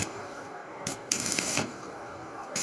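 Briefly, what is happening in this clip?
Shielded metal arc (stick) welding with an E6013 electrode on steel plate.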